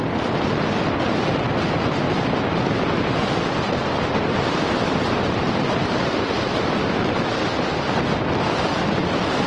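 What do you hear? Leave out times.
Steady wind noise buffeting the microphone of a helmet camera on a mountain bike moving at speed.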